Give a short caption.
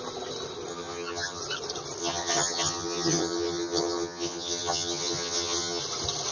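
Water pouring in a stream from a large plastic water bottle into a glass aquarium, splashing onto the sand and rocks.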